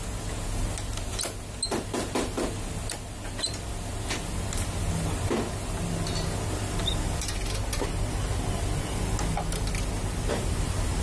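Light metallic clicks and knocks from hand-handled parts and a tool inside an opened photocopier's gear and belt section: a quick run of four or five clicks about one and a half seconds in and a single louder knock near the middle, over a steady low hum.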